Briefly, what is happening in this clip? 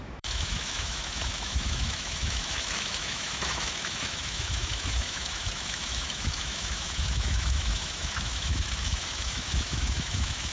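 A small mountain stream trickling over rock, a steady watery hiss, with irregular low rumbles of wind on the microphone.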